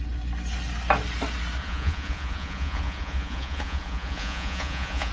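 Diced raw chicken breast sizzling steadily in a hot nonstick frying pan as it is scraped in off a plate with a spoon. A few sharp clicks of the spoon, the loudest about a second in.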